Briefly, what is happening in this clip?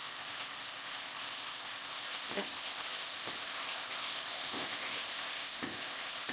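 Chopped onions sizzling in hot oil in a metal kadai.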